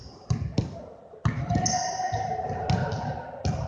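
Basketballs bouncing on a hardwood gym floor: a run of uneven thuds, echoing in the large hall.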